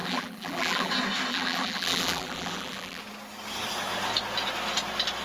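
1948 Chevrolet Thriftmaster pickup's 216 straight-six engine running, heard from inside the cab, settling into a steady low idle about midway through.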